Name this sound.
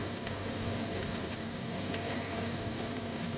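rat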